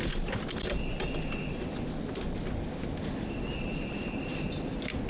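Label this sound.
ratchet wrench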